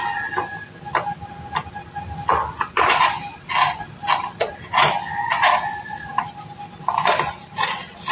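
A screwdriver tightening a metal hose clamp on a small drain tube, making scattered small metallic clicks and ticks at an uneven pace.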